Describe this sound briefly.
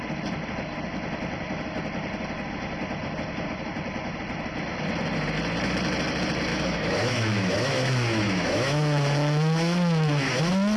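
Small two-stroke petrol Blata engine of an RC trimaran running fairly steadily.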